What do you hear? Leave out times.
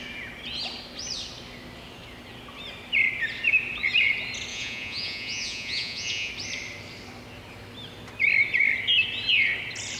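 Songbirds singing.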